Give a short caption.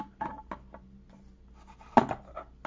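Hard plastic card holders being handled and set down: scattered light clicks and taps.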